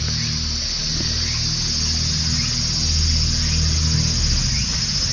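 Steady high-pitched insect chorus droning in the forest, swelling slightly about halfway through, with a low steady hum underneath.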